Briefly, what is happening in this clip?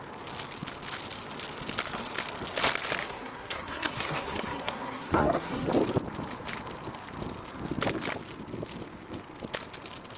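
Riding noise from a bicycle in city traffic: steady wind and road noise on the camera, broken by frequent crackling rattles. Cars run alongside.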